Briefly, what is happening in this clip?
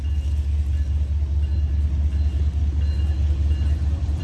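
GE diesel freight locomotives passing close by with a loud, steady engine rumble.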